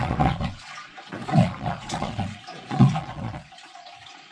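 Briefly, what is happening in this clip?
Close-coupled toilet's flush lever worked several times, water gushing and gurgling in the cistern and bowl in short surges without a proper flush: the fault the plumber puts down to a failed cistern siphon.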